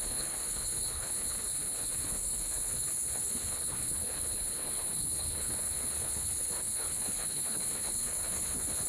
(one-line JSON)
{"title": "Shilin District, Taipei - Cicadas", "date": "2012-06-23 06:18:00", "description": "Cicadas, The sound of water, Sony PCM D50", "latitude": "25.11", "longitude": "121.56", "altitude": "70", "timezone": "Asia/Taipei"}